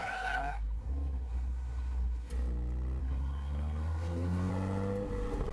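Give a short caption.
BMW F30 335i on the move.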